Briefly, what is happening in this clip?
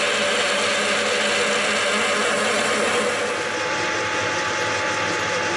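Workshop machine tools running in turn.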